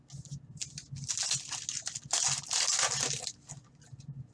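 Foil wrapper of a trading-card pack crinkling and tearing as it is ripped open and handled, in two bursts of crackle from about a second in to past three seconds.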